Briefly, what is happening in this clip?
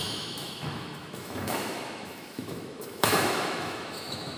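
Badminton rally in a large echoing hall: rackets strike the shuttlecock with sharp hits.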